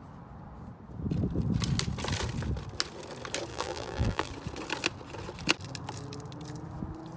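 Hands handling thin plastic pots and jug planters and scooping potting soil into a small plastic pot. From about a second in there is a rustling with many sharp crinkles and clicks.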